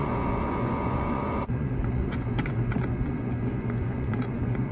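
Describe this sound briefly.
Steady low hum of drink-station machinery, with a few light plastic clicks as a straw stirs a frozen drink in a lidded cup.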